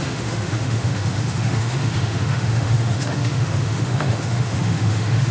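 Watery spinach curry bubbling in a pot while a wooden spatula stirs through it, with a couple of light clicks of the spatula about three and four seconds in, over a steady low hum.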